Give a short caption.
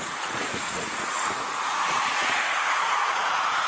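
Wind buffeting the microphone of a camera on a moving bicycle, mixed with tyre and traffic noise from the road alongside.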